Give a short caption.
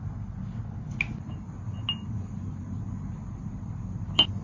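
Metal spoon stirring flour in a metal bowl, clicking and scraping against the bowl's sides.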